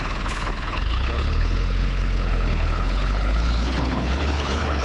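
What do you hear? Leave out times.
Diesel tipper truck engine running under load as the truck pulls up a slippery mud track.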